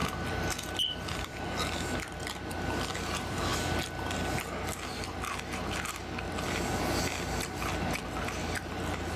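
Close-miked chewing of a bite of crunchy fried taco with tripas, with dense, irregular crackling and crunching from the shell and the crisp tripe as it is chewed, mouth closed.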